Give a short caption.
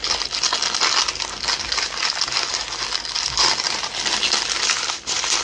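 Plastic packaging of a Funko Soda vinyl figure crinkling steadily as hands pull open its black plastic bag and unwrap the clear plastic wrap inside.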